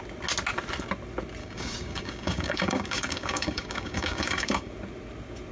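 Irregular runs of sharp, light clicks and taps, like small hard objects being handled, starting about half a second in and stopping just before five seconds in.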